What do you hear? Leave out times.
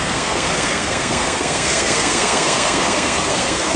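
Steady wind buffeting the microphone over the rush and wash of water, with no clear engine note standing out.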